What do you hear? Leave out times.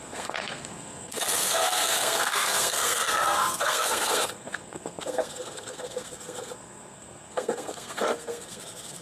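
Hand brush scrubbing a metal bumper reinforcement bar on wet concrete: two long bouts of rapid rubbing strokes.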